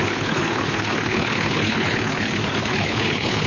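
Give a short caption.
Mahindra Yuvo 475 DI tractor's diesel engine running steadily under load, driving a Saggu groundnut thresher that is threshing peanut plants; the engine hum sits under a constant rushing noise from the working machine.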